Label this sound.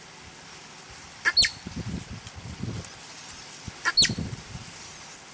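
marmot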